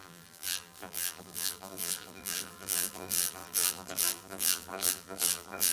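Socket ratchet clicking as it is swung back and forth at about three strokes a second, unscrewing a 22 mm brake caliper bracket bolt that has already been broken loose.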